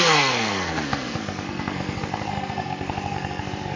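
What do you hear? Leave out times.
Husqvarna 550XP two-stroke chainsaw idling.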